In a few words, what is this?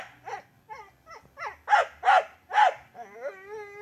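animal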